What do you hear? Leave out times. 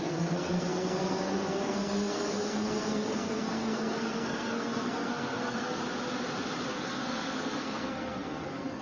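A Moscow metro 81-717/714 "Nomernoy" train pulls into the station and slows to a stop, with rumbling wheels on the rails and a whine from its electric traction motors.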